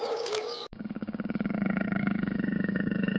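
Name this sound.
panther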